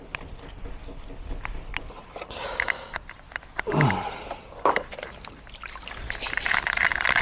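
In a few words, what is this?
scrub brush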